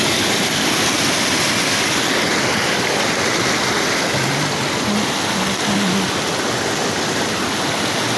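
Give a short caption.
Muddy rainwater runoff rushing and splashing down a small grassy ditch in a steady torrent after heavy rain.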